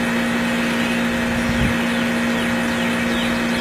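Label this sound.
hum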